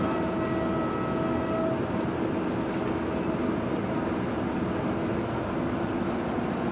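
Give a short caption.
Steady low engine rumble from the passing vessels, mixed with wash noise.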